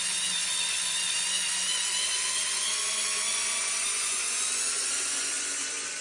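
WorkPro cordless electric screwdriver running steadily in reverse under load, backing a 4-inch construction screw out of wood against a little resistance. Its motor whine creeps slowly up in pitch and gets a little quieter near the end.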